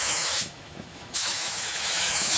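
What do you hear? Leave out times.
Compressed-air paint spray gun with a small gravity-feed cup on top, hissing in repeated spray passes while laying the third and final coat of paint.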